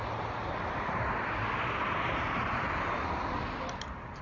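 A road vehicle passing by: tyre and engine noise that swells, peaks about two seconds in, then fades away.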